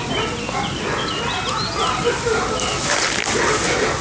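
Small birds chirping, with short high calls scattered throughout. A brief rustling noise a little after three seconds is the loudest thing, as the puppy moves on the blanket.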